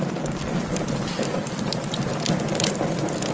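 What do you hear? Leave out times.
Wood logs burning in a fireplace: a faint steady hiss of flames with scattered small crackles, and now and then a louder pop.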